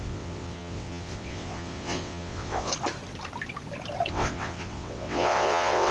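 A person bathing in a creek: scattered small splashes and trickling water, then a louder rush of splashing water starting about five seconds in.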